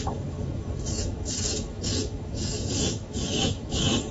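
Double-edge safety razor scraping through lathered stubble in short, faint strokes, about two a second.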